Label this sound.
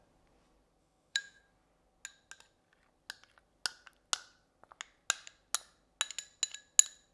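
spoon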